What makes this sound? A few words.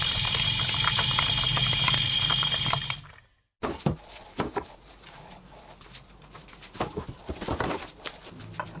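hand tools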